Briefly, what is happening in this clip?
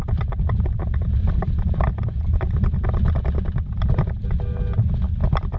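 Vehicle driving on a rough dirt road, heard from inside the cabin: a loud, continuous low rumble from the tyres and suspension, with frequent knocks and rattles over the bumps and stones.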